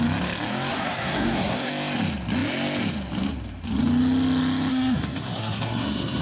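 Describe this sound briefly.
Chevy mega mud truck's engine held at high revs as it pulls through the mud bog, with tyres throwing mud.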